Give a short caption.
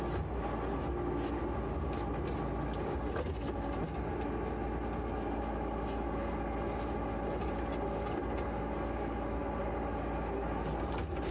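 Sunward 5-ton mini excavator working, heard from inside its cab: the diesel engine and hydraulics run steadily and loudly, with a few brief knocks as the boom and bucket move dirt.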